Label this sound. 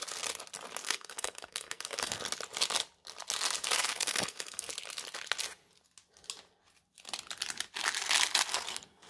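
plastic bag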